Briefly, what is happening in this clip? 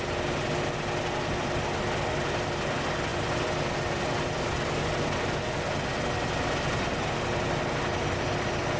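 Ready-mix concrete mixer truck's diesel engine running steadily and loud as it discharges concrete down its chute, with a few steady hums riding over the engine noise.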